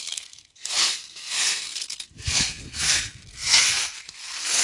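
Plastic airsoft BBs rattling as they pour from a bottle into a speed loader, coming in repeated bursts about every two-thirds of a second as the bottle is jiggled to keep them flowing, with a low handling thump about halfway through.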